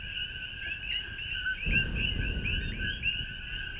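Dense night chorus of coqui frogs: many overlapping calls, a steady lower note with rising higher chirps, several a second. A low rustling noise comes in about two seconds in.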